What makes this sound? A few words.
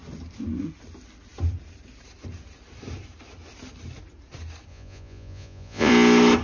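horn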